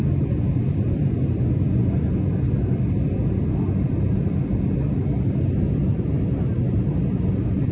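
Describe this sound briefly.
Jet airliner cabin noise during the climb after takeoff: a steady, loud low rumble of the engines and rushing air, heard from inside the passenger cabin.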